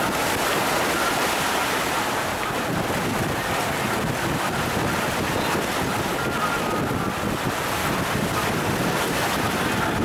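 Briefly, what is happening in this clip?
Sea waves washing and breaking under steady wind noise on the microphone, an even rushing that does not let up.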